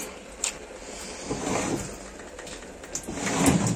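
Light clicks and knocks from an open dishwasher's wire racks and the dishes in them being handled, a sharp click or two near the start and a duller rattle near the end.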